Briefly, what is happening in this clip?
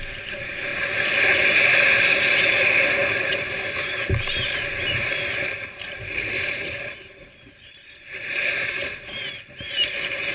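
Sea kayak hull scraping and squeaking as it grinds over seaweed and stones in very shallow water.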